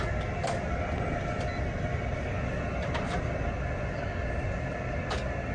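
Steady hum of equipment in a pharmacy work area, with three short light clicks spread through it.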